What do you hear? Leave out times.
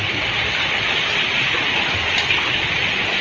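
A steady rushing hiss.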